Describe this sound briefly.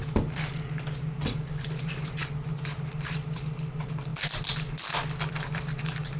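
Clear plastic wrapping crinkling and tearing as it is handled and pulled off a trading-card box, with scattered clicks from plastic card cases being handled.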